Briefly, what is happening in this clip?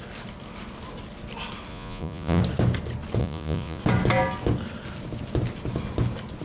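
Hands kneading ground beef-and-pork mince in a stainless steel mixing bowl, the mixture being pressed and ground against the bowl's side.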